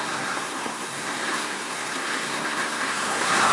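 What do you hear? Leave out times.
Model railway train running on the track: a whirring electric motor and wheels rolling over the rails with faint clicks.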